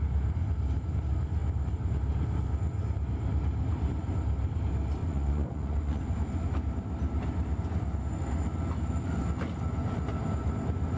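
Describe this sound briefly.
Freight train led by a group of diesel locomotives, MEC 310 in front, passing with a steady low diesel engine rumble.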